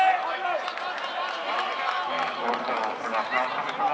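Several men's voices shouting and talking over one another as footballers and spectators celebrate a goal.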